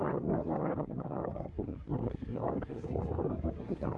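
Wind buffeting the camera microphone in uneven gusts, with some rustling.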